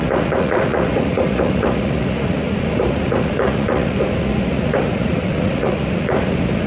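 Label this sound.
knife chopping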